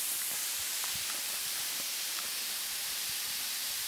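Big Laurel Falls, a thin waterfall dropping over a rock ledge, makes a steady hiss of falling water and spray.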